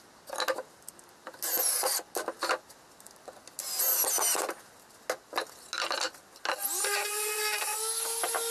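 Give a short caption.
Cordless drill driving screws into pine boards in four short bursts, with clicks and clatter of tool handling between them.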